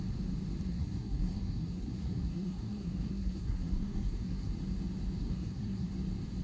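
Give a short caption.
Airliner cabin noise while the plane taxis to the runway: a steady low rumble with a constant hum and a faint high whine from the engines.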